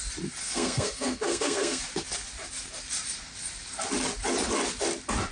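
Felt-tip marker scratching on paper in quick, uneven short strokes as lines are drawn, faint, with a few light taps.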